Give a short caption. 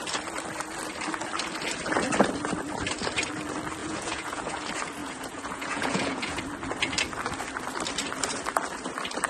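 A dog stroller pushed along a dirt woodland trail: its wheels crunch steadily over the ground, with frequent small clicks and knocks from the rattling frame.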